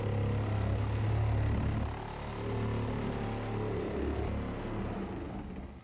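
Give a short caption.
Corded electric power saw cutting through the plastic wall of an IBC tote bladder, running in three long stretches.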